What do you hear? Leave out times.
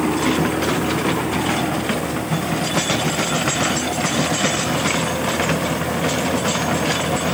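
Mahindra 575 DI tractor's four-cylinder diesel engine running steadily under load while driving a rotavator, whose spinning blades churn through soil and cane trash with a continuous rattling clatter.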